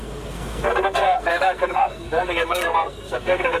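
A man speaking in Malayalam into a handheld microphone, starting about a second in after a short pause, over a steady low rumble.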